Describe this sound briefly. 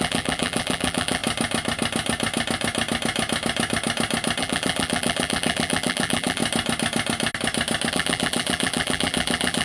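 Model flame licker (vacuum) engine running: a fast, even run of clicks from its valve and piston, one set per turn of the flywheel.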